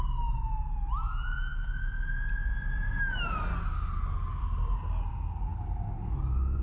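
A siren wailing, its pitch sliding slowly down and up with a sudden upward jump about half a second in, over a steady low rumble like road noise inside a car.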